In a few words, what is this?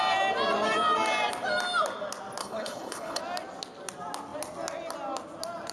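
clapping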